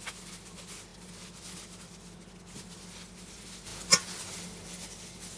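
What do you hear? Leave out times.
Water sloshing and dripping as a soaked T-shirt is handled in a stainless steel bowl of diluted bleach.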